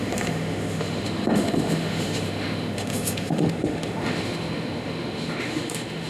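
Handling noise from a disassembled plastic solderless breadboard and its metal contact strips: a few light clicks and knocks, the loudest about one and a half seconds in and a quick pair about three and a half seconds in.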